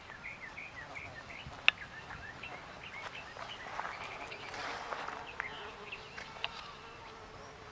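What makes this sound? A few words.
outdoor ambience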